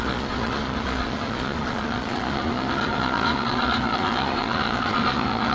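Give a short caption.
Tinplate toy trains running on metal track: a steady rumble of wheels and electric motors with a constant low hum.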